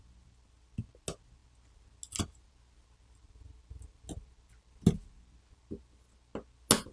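Light, sparse clicks and taps of metal tweezers on a disassembled tablet's small internal parts and frame, about ten at uneven intervals.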